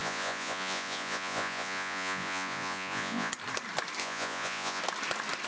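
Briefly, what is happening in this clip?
Theatre audience applauding steadily, many hands clapping at once, with a few voices calling out over it.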